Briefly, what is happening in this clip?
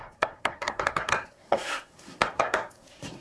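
A chef's knife chopping garlic on a wooden cutting board.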